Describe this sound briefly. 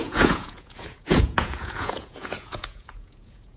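Thick glossy slime with clay mixed in, pressed, folded and stretched by hand, giving sticky crackling and popping in bursts with short pauses between them.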